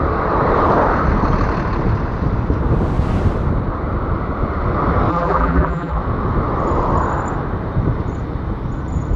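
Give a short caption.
Wind rumbling on a handlebar-mounted camera's microphone during a mountain bike ride, with road traffic passing alongside, including a city bus.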